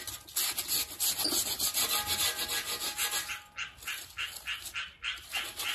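Charcoal crackling and popping as it catches in a chimney starter: a dense, irregular run of small crackles, several a second.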